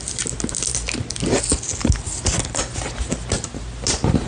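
A small box being opened and handled by hand: irregular rustling and sharp clicks of the lid and the packaging inside.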